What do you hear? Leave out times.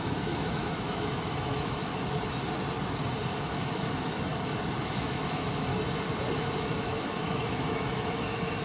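Tokyo Metro Ginza Line 1000-series subway train running through a tunnel, heard from the front car.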